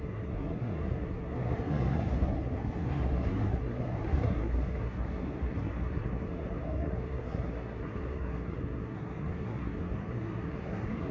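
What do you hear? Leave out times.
Seoul Subway Line 6 electric train with Mitsubishi IGBT-VVVF drive running between stations, heard from inside the car: a loud, continuous rumble of wheels on track.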